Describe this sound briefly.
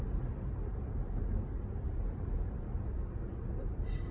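Tyre and road rumble inside the cabin of a moving Tesla Model S.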